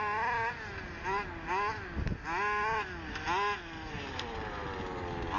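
Small two-stroke engine of a gas-powered RC Baja buggy being throttled up and down again and again, its pitch swooping up and back in quick blips, then sliding down in pitch for over a second near the end as it backs off.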